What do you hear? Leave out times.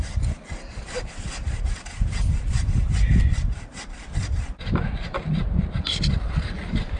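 Repeated rubbing and scraping of rope against a mule's pack saddle and panniers as a load is lashed on, with a few sharper clicks and an uneven low rumble underneath.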